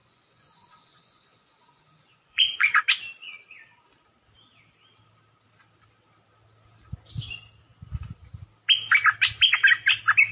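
Stripe-throated bulbul singing two short bursts of quick, bubbling notes, the first about two and a half seconds in and a longer one near the end.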